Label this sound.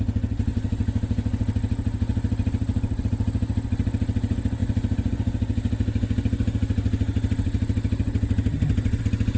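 dirt bike engine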